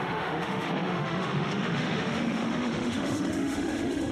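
Panavia Tornado's twin RB199 turbofan engines, heard as loud, steady rushing jet noise while the aircraft flies its display.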